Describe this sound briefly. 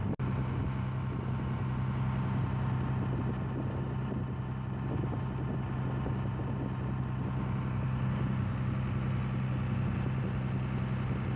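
A small harbour service boat's engine running steadily under way, heard from on deck, with water rushing along the hull.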